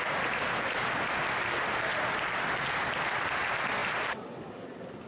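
Audience applauding in a large hall, stopping abruptly about four seconds in.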